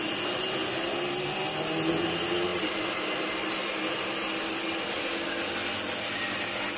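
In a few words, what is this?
bandsaw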